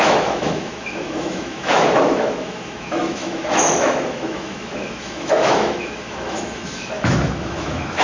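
A string of sharp knocks and clatters about every one to two seconds, then a bowling ball landing on the wooden lane about six and a half seconds in and rolling away with a low rumble.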